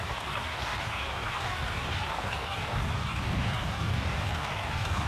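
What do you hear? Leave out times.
A small creek running fast over a shallow riffle: a steady rush of water.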